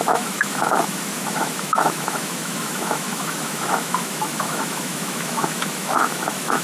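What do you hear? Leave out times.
Underwater sound picked up by a submerged camera.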